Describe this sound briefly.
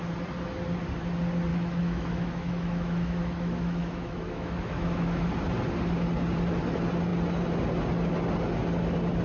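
New York City Subway R211 train running into a station platform and coming to a stop, its wheel and motor noise under a steady electrical hum. Later the noise of an R211 train standing at a platform with its doors open.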